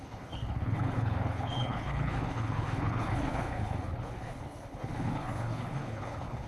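Yamaha MT-15's single-cylinder engine running at low speed as the motorcycle is ridden slowly. The engine note eases off briefly about four and a half seconds in, then picks up again.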